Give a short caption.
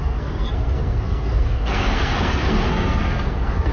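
Street traffic noise: a steady low rumble of vehicle engines.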